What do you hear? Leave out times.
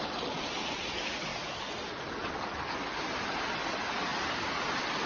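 Steady rushing of a fast-flowing, silty creek running over rocks.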